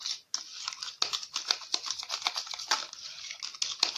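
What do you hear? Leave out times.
Metal spoon stirring briskly in a clear plastic bowl of lemon juice and oils.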